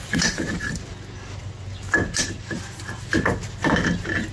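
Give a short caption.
Scattered knocks and clicks of tools and brake parts being handled during a brake pad job.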